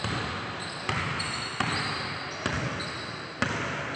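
Basketball dribbled on a hardwood gym floor: five bounces, about one a second.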